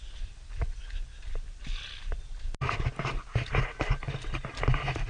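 Running footsteps on a wet, gritty trail path, a quick steady rhythm of footfalls. About halfway through they get louder and crunchier.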